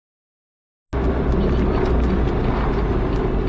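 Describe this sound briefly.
Silence.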